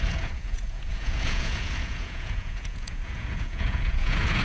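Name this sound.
wind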